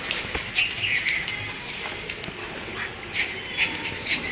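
Dogs tussling over a towel: faint scuffling and clicks, with a few short high-pitched chirps about a second in and again near the end.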